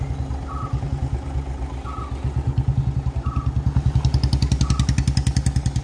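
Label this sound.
car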